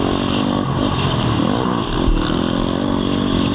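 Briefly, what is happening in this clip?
Single-cylinder four-stroke pit bike engine under the camera at race pace, its pitch rising and falling again and again as the rider works the throttle and gears.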